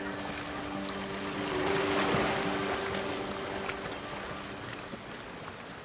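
Seaside outdoor ambience: a steady low hum that stops about four to five seconds in, under a wash of noise that swells about two seconds in and then fades out.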